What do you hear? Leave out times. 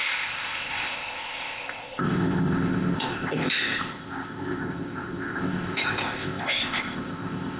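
Pneumatic bead breaker of a hybrid tire changer working on a garden tractor tire: a sharp knock.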